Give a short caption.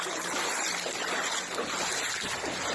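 Shallow creek rushing and babbling over its stony bed: a steady wash of water with small irregular gurgles.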